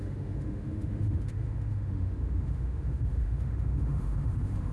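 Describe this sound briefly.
Steady low rumble of a car on the move, heard from inside the cabin: tyre and engine noise while driving on city roads.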